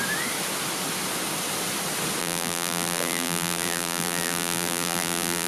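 Steady rush of water spilling over a low concrete weir into the pool below.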